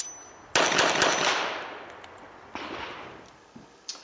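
Two sudden bangs, each fading out in a long ringing tail: a loud one about three-quarters of a second in, and a weaker one about two seconds later.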